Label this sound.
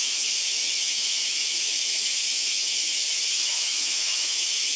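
cicadas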